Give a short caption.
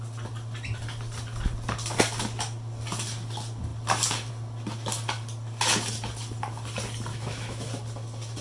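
Two young kusimanses (small mongooses) scampering and scuffling on a wooden floor.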